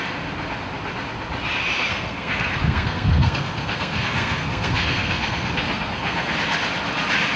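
Double-headed narrow-gauge train climbing a grade, led by NA class 2-6-2T steam locomotive 6A with diesel-hydraulic DH5 coupled behind: a steady working rumble under hissing exhaust puffs about once a second. A low rumble briefly swells about three seconds in.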